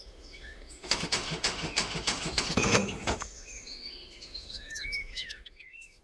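Birds calling: short chirps and whistles, with a fast rattling run of sharp clicks during the first half.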